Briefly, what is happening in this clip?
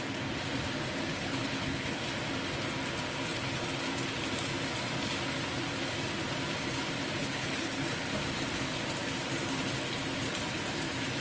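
Flat rice noodles, pork and bean sprouts sizzling steadily in a wok as they are stir-fried with a silicone spatula.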